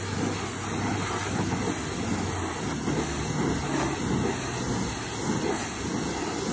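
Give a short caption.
Pressure washer jet spraying a white wooden picket fence, a steady hiss of water striking the boards as it strips off green growth.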